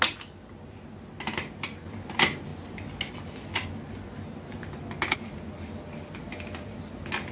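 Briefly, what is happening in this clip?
Scattered sharp clicks and taps as test leads and wire connectors are unplugged and refitted on a relay test board, moving the supply from an LY4N relay coil to an LY2N one.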